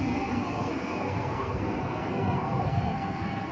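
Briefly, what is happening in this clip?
Vertical flat-glass washing machine running.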